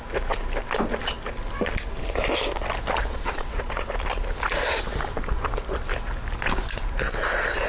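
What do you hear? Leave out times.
Close-miked mouth sounds of a person biting and chewing glazed braised pork belly: a steady run of small sticky clicks.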